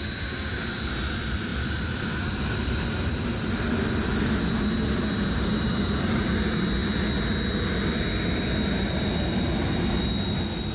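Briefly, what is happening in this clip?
Jet trainer turbofan engines running: a steady high whine over a broad rushing noise.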